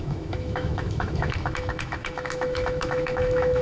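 Scattered handclaps from a small group: a few people clapping unevenly for about three seconds, with a faint steady tone underneath.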